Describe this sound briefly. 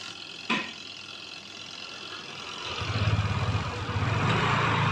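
The spin timer knob clicking as it is wound.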